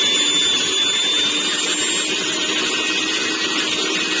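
Sujata Dynamix 900-watt mixer grinder motor running unloaded with no jar fitted: a steady high whine over an even whirring hiss.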